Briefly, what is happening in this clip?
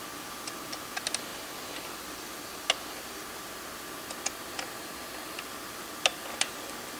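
Scattered sharp clicks and clinks of a torque wrench and socket on metal bolts, as the oil cooler housing's E8 Torx fasteners are run down and torqued to 106 inch-pounds.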